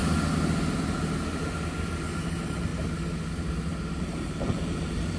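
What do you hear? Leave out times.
Class 165 diesel multiple unit's engines running as the train moves off, a steady low engine hum that fades gradually as it draws away.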